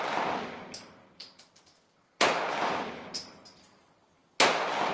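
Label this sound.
pistol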